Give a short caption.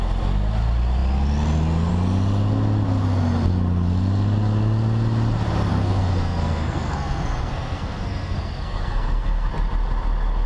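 Heavy wrecker's diesel engine running with a steady low knock.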